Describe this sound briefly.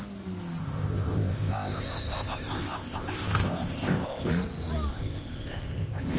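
Car engines revving and accelerating, their pitch climbing and falling several times.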